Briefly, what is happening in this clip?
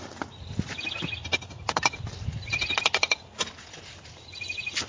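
Scattered knocks and clicks.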